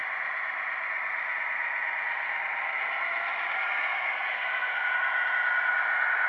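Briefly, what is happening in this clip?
Sound-equipped HO-scale MP15 model diesel locomotive playing its diesel engine sound through a small onboard speaker, thin and hissy.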